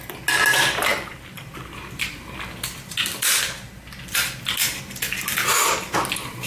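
Kitchen scissors snipping through the shell of a cooked king crab leg: a string of sharp, irregular cracks and crunches.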